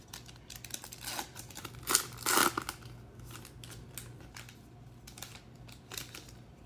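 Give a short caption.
Foil wrapper of a trading-card pack being torn open and crinkled.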